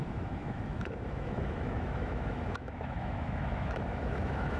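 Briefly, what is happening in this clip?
ALCO WDM2 diesel-electric locomotive's 16-cylinder turbocharged engine running as it approaches hauling a passenger train, growing louder.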